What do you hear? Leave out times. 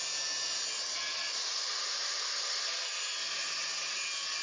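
Angle grinder with a thin cutting disc cutting through a high-carbon steel metalworking file held in a vise. It gives a loud, continuous high whine and rasp of the disc in the steel, whose pitch shifts a few times as the disc bites and eases.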